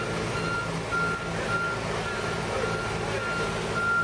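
A vehicle backup alarm beeping steadily at one pitch, nearly twice a second, over the steady hum of a heavy machine's engine running.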